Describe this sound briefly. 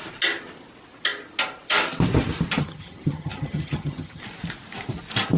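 Screwdriver and gloved hands working on a sheet-metal computer chassis while the two screws holding the internal speaker are undone: irregular clicks, scrapes and knocks.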